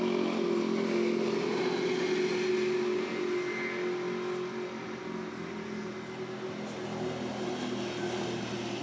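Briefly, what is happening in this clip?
Side-by-side UTV engines going by on a road.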